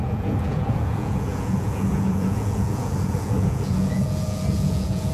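Steady low rumble of a Kawasaki-Nippon Sharyo C751B metro train running along the track, heard inside the carriage, with a faint steady whine above it.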